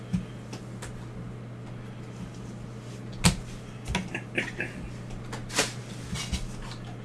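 Scattered knocks and scrapes of sealed trading-card boxes being handled and moved on a table, the loudest knock about three and a half seconds in, over a steady low electrical hum.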